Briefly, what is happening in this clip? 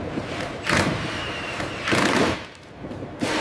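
Work noises.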